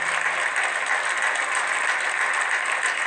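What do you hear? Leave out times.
Large crowd applauding.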